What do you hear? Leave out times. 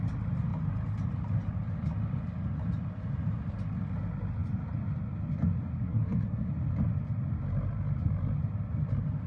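Sonalika DI-750 tractor engine running steadily under load as it drives and pulls a Shaktiman small square baler through paddy straw.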